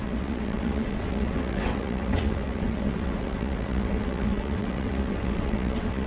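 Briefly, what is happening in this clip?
Steady ventilation hum of a commercial kitchen.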